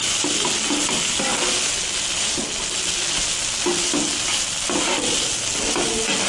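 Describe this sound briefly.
A spatula stirring and scraping a mashed banana-stem mixture in a nonstick frying pan, in irregular strokes with occasional taps against the pan. Under it runs a steady sizzle of frying.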